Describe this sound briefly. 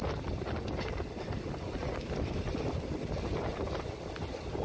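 Wind buffeting the microphone held out from a moving train, over the low rumble of the train running.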